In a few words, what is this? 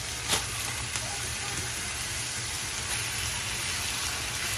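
frying meat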